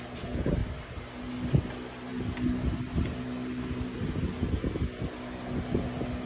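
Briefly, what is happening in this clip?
A steady fan-like hum with low rumbling and irregular soft thumps.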